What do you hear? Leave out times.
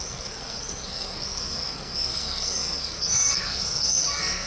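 Stock nature soundscape of continual small-bird chirping.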